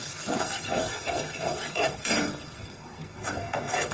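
Metal spatula stirring and scraping mustard paste around a metal kadai in hot oil, with a light sizzle. It gives one sharp clank against the pan about two seconds in, then a few quieter scrapes and taps.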